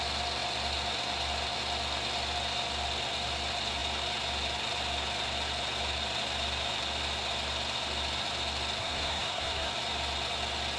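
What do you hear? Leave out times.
Film projector running steadily: a continuous mechanical whir and clatter from its motor and film-advance mechanism.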